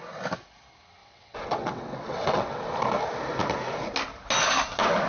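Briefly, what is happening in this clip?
Skateboard wheels rolling on concrete, broken by sharp cracks of the board popping and landing, in a run of five or six short takes with brief silences between them.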